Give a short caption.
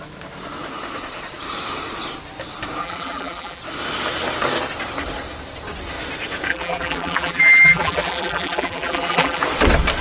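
Footsteps crunching and rustling through dry grass and debris.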